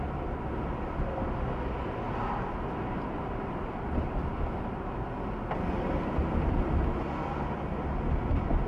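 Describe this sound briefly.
Steady road and engine noise of a car driving in city traffic, heard from inside the cabin through a dashcam.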